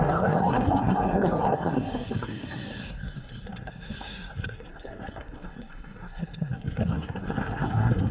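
Scuba diver's breathing heard underwater: a burst of loud bubbling from an exhale through the regulator, a short hiss of an inhale about one and a half seconds in, then the bubbling building again near the end.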